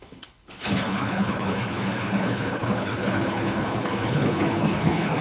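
A motor starts suddenly about half a second in and runs steadily with a low hum.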